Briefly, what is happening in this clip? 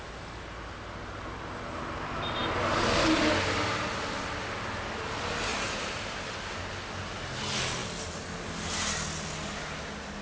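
Highway traffic: motorbikes and other vehicles passing.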